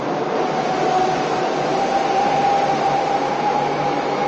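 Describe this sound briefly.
E1 series 'Max' double-deck Shinkansen train running past close by.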